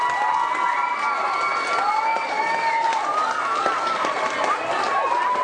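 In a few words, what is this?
crowd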